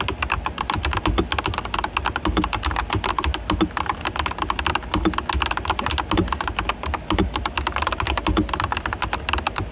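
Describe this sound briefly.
Full-size RK mechanical keyboard with light K-white switches, typed on quickly with both hands.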